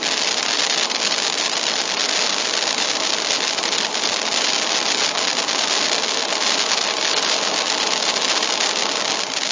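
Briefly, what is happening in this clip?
Pyrotechnic ground fountain spraying a stream of silver sparks: a steady hiss with fine crackling.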